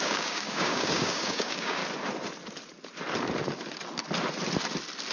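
Footsteps crunching through snow, a quick, uneven run of crackly crunches that eases off for a moment about halfway through.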